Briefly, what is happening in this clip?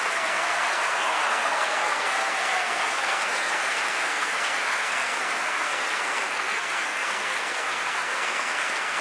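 Large opera-house audience giving a standing ovation: dense, steady applause from a packed hall.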